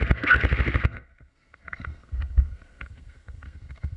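Airsoft rifle firing one rapid full-auto burst of evenly spaced shots, stopping about half a second in. After it come scattered knocks and thuds.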